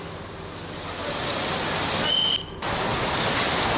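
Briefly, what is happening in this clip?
Heavy rain and water noise, a steady hiss that grows louder.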